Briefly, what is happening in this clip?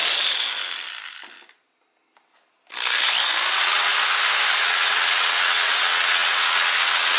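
Corded drill with a hole saw cutting a round hole through a clear plastic tub.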